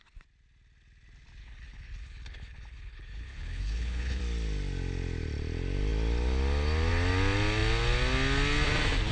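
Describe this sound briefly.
BMW R1200R boxer twin with an Akrapovič titanium exhaust accelerating hard from a standstill through several gears. The pitch climbs and drops back at each upshift.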